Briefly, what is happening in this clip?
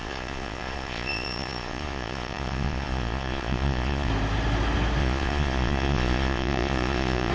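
1995 International F9370 dump truck's diesel engine idling.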